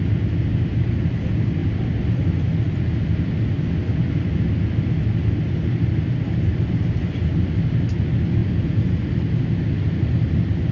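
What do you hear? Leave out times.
Steady low rumble of a Boeing 787 Dreamliner's engines and airflow heard from inside the passenger cabin during the climb after takeoff.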